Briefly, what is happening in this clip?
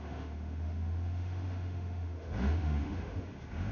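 Rock-crawler Jeep's engine idling low with a couple of short blips.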